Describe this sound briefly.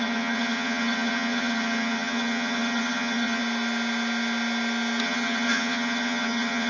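Steady hum of an electric fan, one low tone with many overtones and a light hiss.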